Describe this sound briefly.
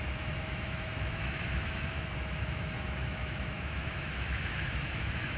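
Wind rushing over the camera microphone in paraglider flight: a steady, even rumbling noise, with a faint steady tone running underneath.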